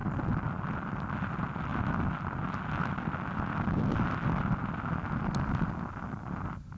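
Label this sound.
wind noise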